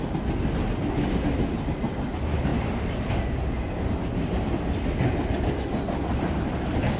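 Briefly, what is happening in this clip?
Freight train of enclosed autorack cars rolling past close by: a steady rumble of steel wheels on the rails, with irregular clicks and clanks from the passing cars.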